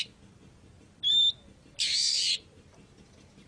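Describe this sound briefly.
Long-tailed shrike (cendet) calling.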